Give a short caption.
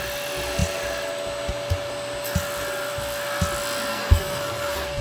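Mini disc sander running with a steady motor hum while a small plastic part is pressed against the spinning sanding disc, the grit rasping on it, with a few light knocks as the part is handled.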